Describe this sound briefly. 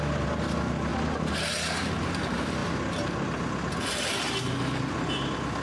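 A truck engine running low and steady under general street noise.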